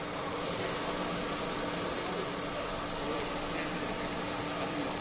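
A steady machine hum with a constant hiss over it.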